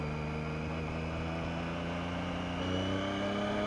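Yamaha FZ-09's three-cylinder engine running under light throttle, its note rising slowly in pitch as the bike gathers speed.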